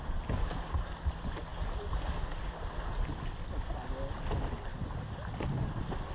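Wind buffeting the microphone over choppy water lapping at a boat's hull, with a few sharp knocks through it.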